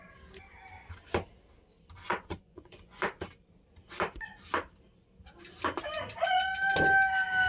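Kitchen knife cutting potatoes on a wooden chopping board: a series of sharp knocks, roughly one a second. Near the end a rooster crows, one long call of nearly two seconds.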